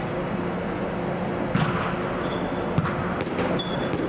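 Gym court sounds under a steady low hum from the inflated dome's air blowers: a few sharp thumps of a ball striking hands or floor, and brief high sneaker squeaks on the wooden court.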